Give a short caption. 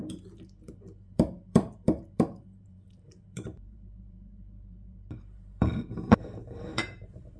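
A metal fork clinking and scraping against a ceramic bowl in quick irregular strokes, mashing avocado with crumbled white cheese.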